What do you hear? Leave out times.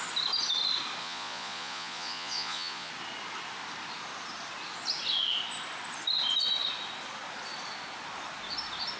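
Songbirds singing in spring woodland.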